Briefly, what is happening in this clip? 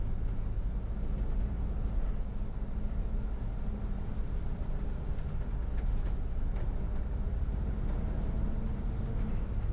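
City bus being driven, heard from the driver's seat: a steady low engine and road rumble with a faint engine whine over it.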